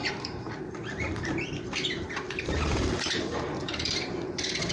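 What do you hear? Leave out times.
Aviary budgerigars chirping now and then.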